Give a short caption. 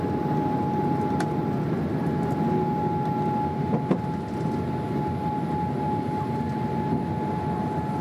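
Cabin noise in a Boeing 787-8 climbing after takeoff: a steady rush of engine and airflow noise from its Rolls-Royce Trent 1000 engines.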